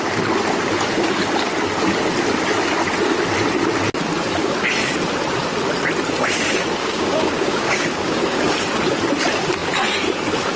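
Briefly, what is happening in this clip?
Rocky stream flowing steadily, with scattered small splashes and drips of water as a person wades and reaches into it.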